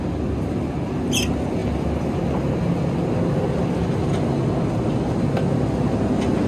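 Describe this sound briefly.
Ferry's engines running with a steady low rumble and hum.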